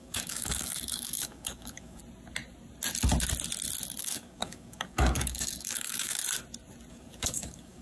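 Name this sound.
peeling film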